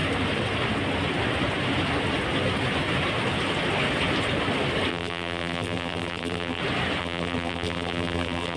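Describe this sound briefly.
Heavy rain pouring down onto the road and nearby surfaces.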